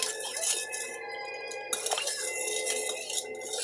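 A spoon stirring a milky coffee-jelly mixture in a stainless steel pot, scraping and clinking against the metal, with a couple of sharper clinks in the second half.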